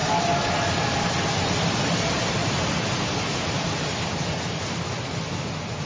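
A basketball team yelling together in a huddle: a loud, steady roar of many voices in an echoing gym hall, easing slightly toward the end.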